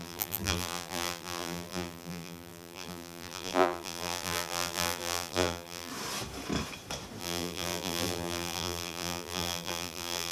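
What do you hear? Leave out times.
Sticky lint roller being rolled over sofa upholstery and cushions: the tape rubs and pulls on the fabric in irregular strokes, with a few soft thumps as the cushions are handled.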